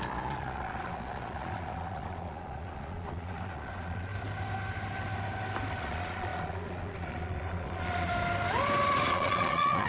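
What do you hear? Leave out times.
Pro Boat Blackjack 42 RC speedboat's 8S brushless motor whining as it runs across the water at speed.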